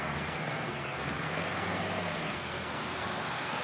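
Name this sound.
wheel loader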